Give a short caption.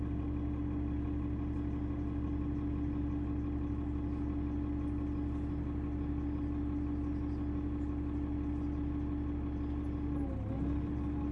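A 2005 New Flyer D40LF city bus's Cummins ISL 8.9-litre turbocharged inline-six diesel runs steadily, with a strong steady tone over the engine noise.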